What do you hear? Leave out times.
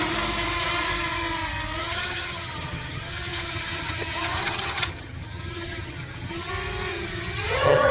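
Emax Nighthawk 250 racing quadcopter's four brushless motors and propellers whirring.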